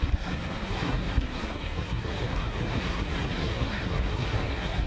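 Loud, steady running noise of a passenger train at speed, heard from a carriage window, with rumble and rushing air.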